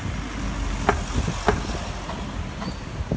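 Low steady rumble of a vehicle engine and street traffic, with indistinct nearby voices and two short clicks in the middle.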